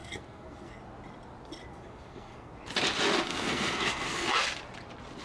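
Gravel scooped out of a plastic bag with a plastic cup, in two noisy bursts in the second half after a quiet start.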